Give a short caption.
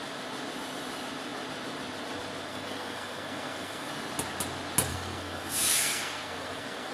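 Steady background hum, with scattered sharp clicks and taps as a hand tool and the small metal parts of a CS3 compressor's check valve are handled on a tabletop.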